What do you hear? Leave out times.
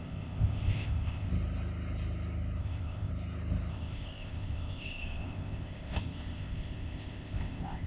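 A steady low mechanical drone, like an engine running, with scattered faint clicks.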